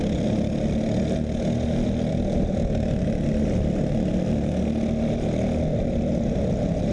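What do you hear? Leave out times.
Racing kart's Briggs & Stratton LO206 engine running steadily on track, heard low and muffled with little high end.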